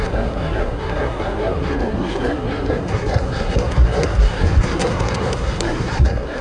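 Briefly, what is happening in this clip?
Road bike rolling along a paved trail: steady tyre and road noise with the bike rattling and a few sharp clicks.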